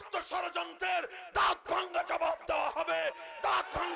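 A man shouting impassioned speech into a microphone, high-pitched and strained, in loud rapid bursts.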